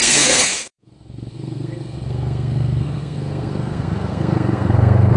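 Steady rushing of a waterfall that cuts off about half a second in. After a moment's silence comes a motorcycle engine running, faint at first and growing steadily louder as the bike approaches.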